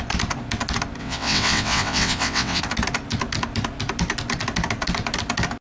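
Fast computer-keyboard typing, a dense run of key clicks several a second, which stops suddenly near the end.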